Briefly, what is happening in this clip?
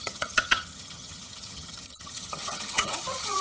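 Onions and tomatoes sizzling steadily in oil and ghee in an aluminium pressure cooker.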